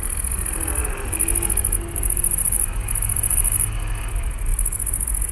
indistrial area at yet closed Bergiusstr., signs of ongoing construction works. evening ambience, intense crickets at the fence alomg the street.
(Sony PCM D50, DPA4060)
Berlin, Germany